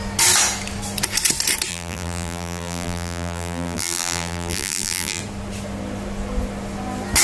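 Three shots from a silenced Predator Immortal PCP air rifle, about three and a half seconds apart, each a short hissing crack followed about a second later by a quick run of sharp metallic clicks.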